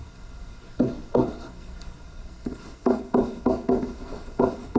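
Pen stylus tapping on a hard writing surface while handwriting: two sharp taps about a second in, then a quicker run of taps from about three seconds on as the strokes go down.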